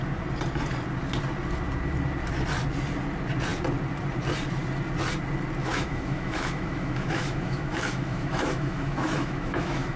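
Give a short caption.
Kitchen knife cutting salted saury fillets into strips on a wooden cutting board.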